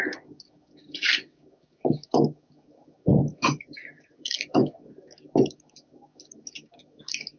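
Soft taps and knocks on an interactive display panel, about six scattered over a few seconds, as slides are switched. There are a few short hisses between them.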